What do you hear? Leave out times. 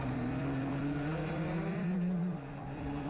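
Rotax DD2 kart's 125 cc two-stroke engine running at race pace. Its note climbs and falls through the laps, dropping sharply several times where the throttle is lifted for corners.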